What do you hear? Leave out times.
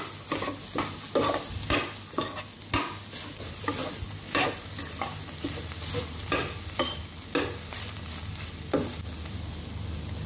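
Minced chicken, cabbage and carrot filling sizzling in a steel pan on high heat while a spatula stirs it, scraping and knocking against the pan many times at an irregular pace.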